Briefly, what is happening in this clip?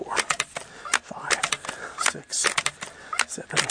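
Seneca Dragonfly MKII multi-pump pneumatic air rifle being pumped: the pump lever is swung open and shut stroke after stroke, its linkage giving sharp clicks and clacks in quick clusters, charging the rifle with air for a shot.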